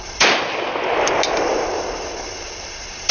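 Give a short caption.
Russian Nagant M1895 revolver firing 7.62×38mmR rounds.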